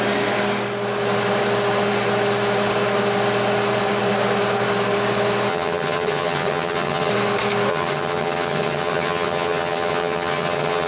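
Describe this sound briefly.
Steady machine hum with an even fan hiss, the sound of the TIG welder and shop equipment left running between welds.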